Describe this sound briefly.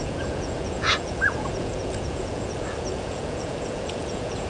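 Outdoor bush ambience.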